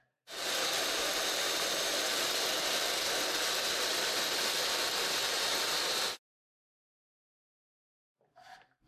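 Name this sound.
vacuum cleaner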